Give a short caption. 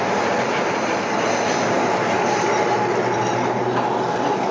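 An old Calcutta tram running on its rails, heard from on board.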